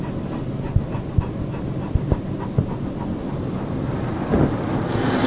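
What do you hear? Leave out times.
Great Pyrenees panting close by in a car's back seat, with a few short clicks over a low rumble.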